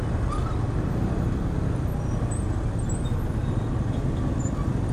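Steady, low-heavy rumble of a motorcycle running in dense city traffic, its engine and road noise blended with surrounding vehicles.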